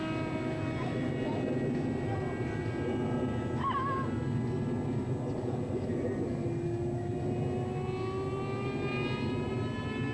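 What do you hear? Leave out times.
Scale model Speed Canard's fuel-burning engine and propeller droning in flight as the model passes overhead.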